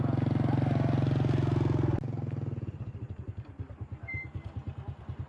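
Small step-through motorcycle riding toward the listener on a dirt track, its engine steadily growing louder until a sudden cut about two seconds in. Then the motorcycle idles at a standstill with an even low putter.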